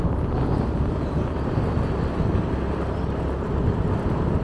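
Steady, loud rumble of a vehicle on the move along a road.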